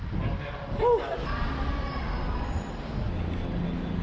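Low steady rumble of a parking garage, with a brief rising-and-falling voice-like call about a second in and faint voices after it.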